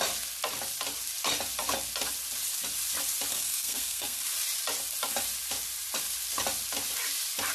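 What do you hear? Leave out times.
Vegetable oil sizzling in a pot with thyme added, a steady hiss under frequent sharp knocks and scrapes of a spoon stirring against the pot.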